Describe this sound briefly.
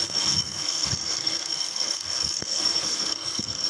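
Stick-welding arc burning steadily, a dense crackling sizzle from the electrode as it lays an overhead fillet weld joining a steel shaft to a plate. A constant high-pitched whine runs underneath.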